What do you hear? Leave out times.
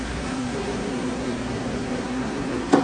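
Femco HL-55S CNC lathe sitting powered up at idle, giving a steady machine hum with several constant tones.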